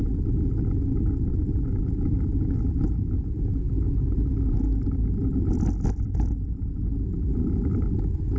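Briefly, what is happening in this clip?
Steady low rumble of wind and road noise from riding a bicycle.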